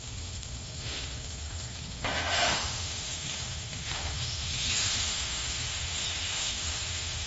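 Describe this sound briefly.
Tuna and wahoo pieces sizzling in avocado oil on a hot propane flat-top griddle.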